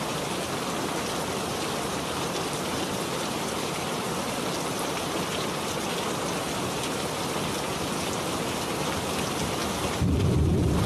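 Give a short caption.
Steady rain hiss.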